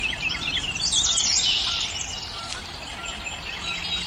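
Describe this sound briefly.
Songbirds chirping and trilling.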